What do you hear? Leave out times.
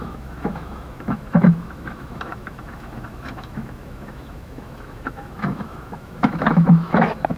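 Tofaş Doğan SL headlamp lens and housing being handled while the metal retaining clips are pressed onto the glass rim. The sound is a scatter of small clicks and knocks.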